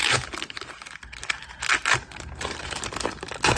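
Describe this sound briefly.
A 1991 Pro Set NFL trading-card pack's wrapper being torn open and crinkled in the hands.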